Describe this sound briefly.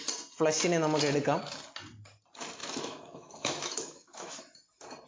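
Steel ladle and spoon clinking and scraping against an aluminium pot as a whole oyster in its shell is turned in shallow water.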